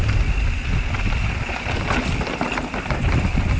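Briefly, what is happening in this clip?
Wind buffeting a GoPro's microphone during a fast mountain-bike descent, a constant low rumble, over the crunch of knobby tyres rolling on dirt and loose rock. Short clatters from the bike hitting rocks come through here and there.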